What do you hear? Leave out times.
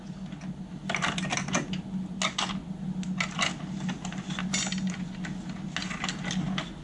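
Irregular light clicks, taps and rustles of plastic wire connectors, cable looms and a cassette transport mechanism being handled and fitted into a cassette deck's open chassis, over a steady low hum.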